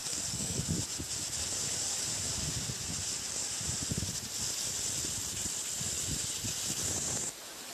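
Heavy rain pouring down in a steady, loud hiss, with uneven low rumbling underneath. About seven and a half seconds in, the sound drops abruptly to a softer, even hiss of rain.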